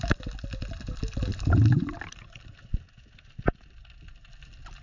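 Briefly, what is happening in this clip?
Underwater sound of water rushing and sloshing around a spearfisher's camera, with scattered clicks and knocks.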